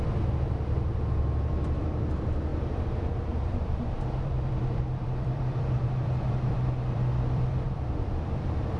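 Cabin noise inside a New Flyer Xcelsior XN60 articulated bus driving along: a steady engine drone and road noise. A low hum grows stronger from about four seconds in and fades back shortly before the end.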